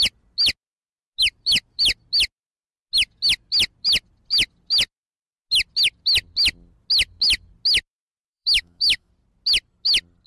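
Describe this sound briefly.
A chick peeping.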